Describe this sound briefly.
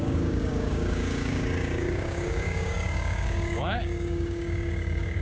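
Polaris RZR Turbo side-by-side engine running.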